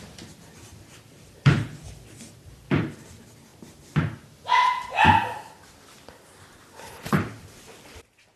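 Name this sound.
dog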